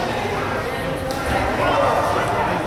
Students finishing their day at the courtyard of Colegio Pinillos in Mompox
Bolívar, Colombia, 21 April